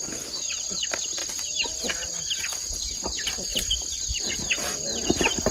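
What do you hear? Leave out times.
Chickens clucking and calling over a steady high-pitched background hum, with scattered sharp taps and knocks.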